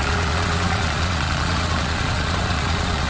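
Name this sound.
tractor engine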